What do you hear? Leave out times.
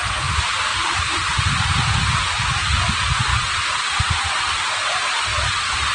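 Waterfall: a steady, even rush of falling water, mostly a high hiss, with a faint low rumble coming and going.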